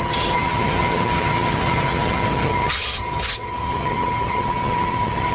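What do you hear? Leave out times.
VIA Rail F40PH-series diesel locomotive and its passenger coaches pulling into a station and slowing to a stop. The diesel engine gives a low rumble under a steady high-pitched squeal from the wheels and brakes.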